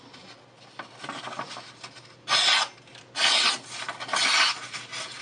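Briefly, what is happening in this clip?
A stainless-steel MYVIT chef knife slicing through sheets of printer paper in a paper-cut sharpness test: a long run of short, hissy slicing strokes, some twenty-five of them, with paper rustling between, the last stroke longer.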